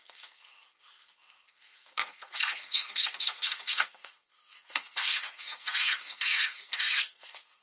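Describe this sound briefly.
A hand tool works a pine board held in a bench vise, in rapid scratchy strokes.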